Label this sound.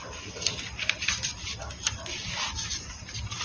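paper pages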